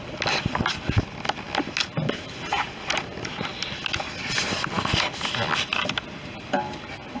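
Irregular clicks, scrapes and rustles of someone moving about in the dark and handling the camera, with no steady rhythm.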